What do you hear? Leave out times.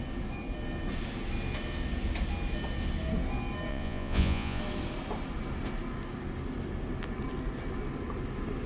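Kobe Municipal Subway 6000-series train standing at a platform, its onboard equipment giving a steady low hum.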